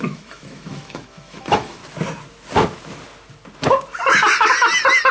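A few short knocks and rustles, then people laughing, breaking out about three and a half seconds in and carrying on.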